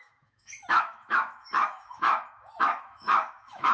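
Small doodle dog barking steadily, short barks at about two a second, starting about a second in after a brief hush: excited barking at the prospect of a walk.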